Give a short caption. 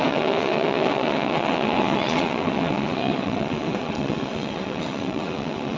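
Train rolling along a station platform.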